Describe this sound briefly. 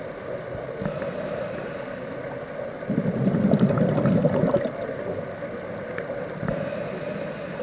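Scuba regulator breathing underwater.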